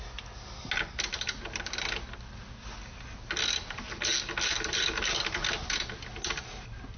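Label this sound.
ratchet wrench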